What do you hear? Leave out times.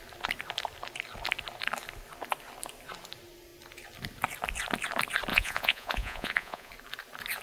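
A Maltese dog biting and chewing pieces of raw apple in a rapid run of crisp, wet crunches.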